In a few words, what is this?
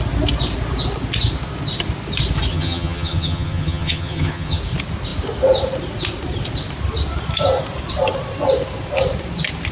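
pruning scissors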